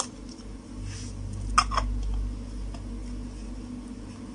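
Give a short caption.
Small plastic toy kitchen pieces handled.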